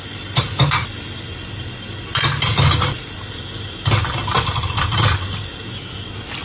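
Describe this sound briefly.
Ceramic plates and bowls clinking and knocking against each other as they are scrubbed and moved at a kitchen sink.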